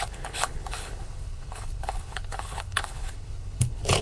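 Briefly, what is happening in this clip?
Small round plastic bead pots being picked up and set down on a tabletop: a scatter of light plastic clicks and soft scrapes.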